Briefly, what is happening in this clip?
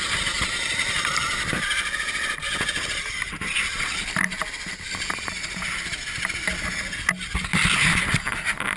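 Electric drive motor and gears of an RC scale crawler truck whining and rising and falling as it drives through shallow creek water, with splashing and tyres scraping on a log.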